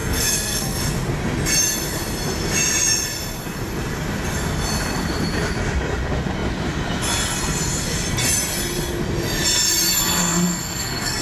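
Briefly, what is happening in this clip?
A CSX train's cars rolling past close by: a steady, loud rumble of wheels on rail.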